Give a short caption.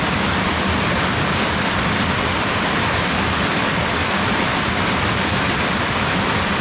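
Waterfall: falling water splashing in a steady, even rush with no breaks or changes.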